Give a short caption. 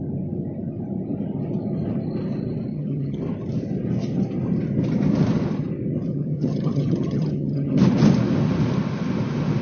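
A car driving, heard from inside the cabin.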